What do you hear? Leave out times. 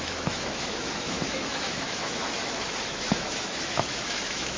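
Steady background noise of a large exhibition hall, with a faint low hum and a few scattered faint clicks.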